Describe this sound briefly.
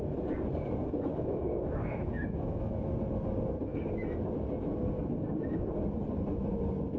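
Interior running sound of a JR 413-series resistor-controlled electric train: a steady loud rumble of wheels and running gear, with a motor and gear whine falling slowly in pitch as the train loses speed. Several brief high squeals are scattered through.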